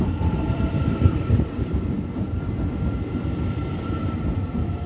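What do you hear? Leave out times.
Electric multiple-unit train running past along a station platform: a continuous rumble and clatter of wheels on rail.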